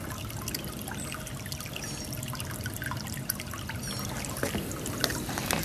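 Small brook babbling and trickling, faint and steady.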